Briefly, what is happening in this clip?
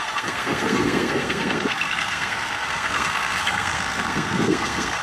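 Kubota M6040SU tractor's diesel engine running steadily as it pulls a rotary tiller through the field.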